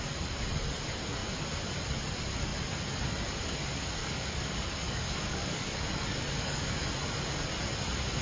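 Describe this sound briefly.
Heavy rain falling on a wet road and pavement, a steady hiss with a low rumble underneath.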